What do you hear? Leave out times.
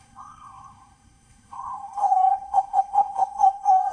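Zebra dove (perkutut) singing. It gives two phrases of about seven quick staccato coos, each ending in a longer drawn-out note, with softer single coos between and after them.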